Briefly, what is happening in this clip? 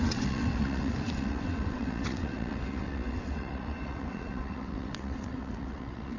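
Double-stack intermodal freight train's well cars rolling past at close range: a steady rumble of wheels on rail with scattered clanks.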